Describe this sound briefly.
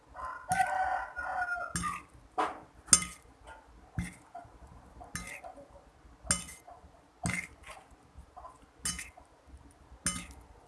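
A metal fork scraping and tapping on a ceramic plate as instant noodles are tossed with their seasoning, in uneven strokes.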